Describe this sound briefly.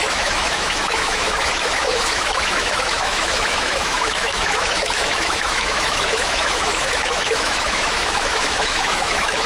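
River water flowing steadily: an even wash of sound with fine splashing and trickling in it.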